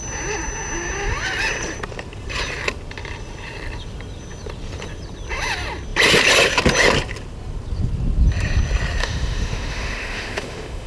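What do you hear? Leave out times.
Axial RR10 Bomber RC rock crawler with a Tekin Pro4 HD brushless motor crawling slowly up a shingled ramp: a faint wavering electric motor and gear whine with tyres scrabbling. A few times a loud, brief scrape or knock stands out as the chassis and tyres grind over the ramp.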